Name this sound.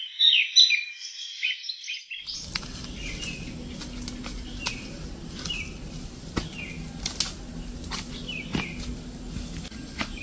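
birds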